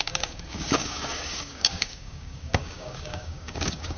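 A cardboard aircraft-model box being pulled from a shelf and handled: a few light knocks and scrapes scattered through, over a low steady hum.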